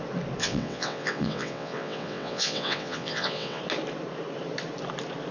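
A person chewing and smacking their lips while eating pig feet, with wet mouth clicks and smacks scattered irregularly.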